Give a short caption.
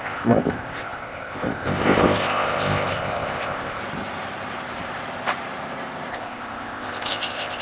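Circular sawmill running: a steady engine drone with the big blade spinning, with a few sharp knocks.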